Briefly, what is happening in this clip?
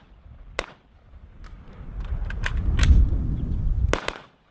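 AR-15 rifle shots on a shot timer.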